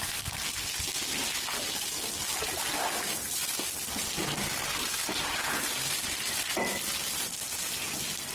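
Water from a hose spraying onto an elephant and splashing onto the ground: a steady hiss with scattered splashes.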